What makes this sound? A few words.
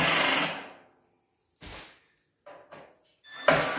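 power drill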